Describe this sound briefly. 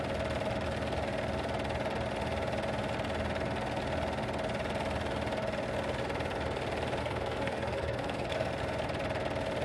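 Film projector running at a steady speed: an even mechanical whir with a constant hum.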